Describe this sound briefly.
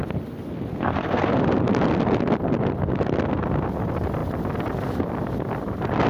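Wind rushing over the microphone of a skier's camera during a downhill run, mixed with the rush of skis on packed snow.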